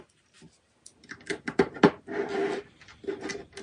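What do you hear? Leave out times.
LEGO bricks being handled and pressed together on a wooden tabletop: plastic pieces rubbing, clicking and scraping in short irregular bursts.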